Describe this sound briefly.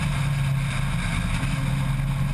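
Honda Gold Wing motorcycle engine running at a steady cruise, its pitch drifting slightly up and down with the throttle, under steady wind and road noise on the bike-mounted microphone.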